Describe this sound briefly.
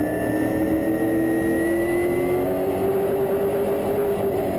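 Race car engine heard from inside the cockpit, running hard around a short oval.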